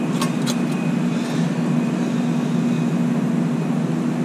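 Steady mechanical hum of the shop's background machinery, holding one constant tone, with two faint light clicks a little under half a second in from rivets and a small aluminium part being handled.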